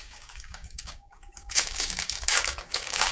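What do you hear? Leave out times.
Foil wrapper of a baseball card pack crinkling and tearing as it is opened by hand, in two spells of rustling.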